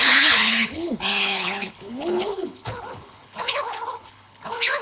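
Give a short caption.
Asian small-clawed otter squealing over and over, each call a wavering, quavering cry, in runs with short gaps between them.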